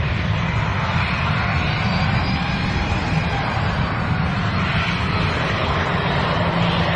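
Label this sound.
jet engine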